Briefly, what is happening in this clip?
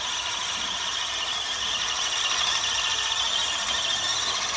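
WPL B-1 RC truck's small electric motor and gearbox whining in short on-off throttle bursts.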